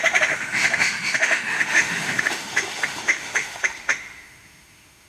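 Mallard duck call blown in a long, fast run of quacks, cut-down style calling to ducks overhead, slowing to a few spaced notes and stopping about four seconds in.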